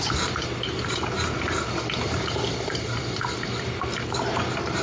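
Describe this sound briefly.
Scattered light clicks and clinks of utensils and dishes being handled at a kitchen counter, over a faint steady low hum.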